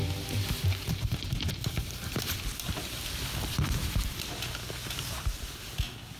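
Light handling noise: scattered small clicks and knocks, a few sharper than the rest, thinning out to near silence about six seconds in.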